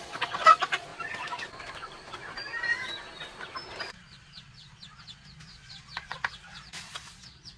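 A flock of chickens clucking while pecking grain off the ground, with many sharp pecks and clicks. About halfway through this gives way to a quieter run of short, high chirps, about four a second, with a few scraping strokes.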